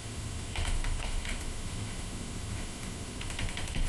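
Keys tapped on a computer keyboard, typing a username into a login field: a short run of keystrokes about a second in, a pause, then another run near the end.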